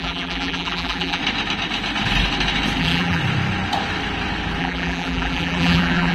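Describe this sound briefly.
Diesel engine of an Ace mobile crane running steadily.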